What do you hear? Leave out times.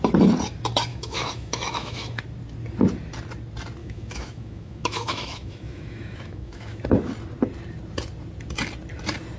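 Table knife scraping butter across crisp toast: a long run of short rasping strokes.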